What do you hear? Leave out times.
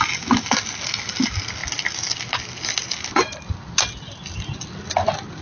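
Saucepan on a small fuel-can camp stove: faint crackling and scattered light clicks.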